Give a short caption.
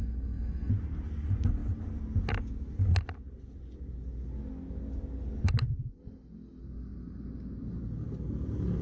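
A steady low rumble with a handful of sharp clicks or knocks scattered through it.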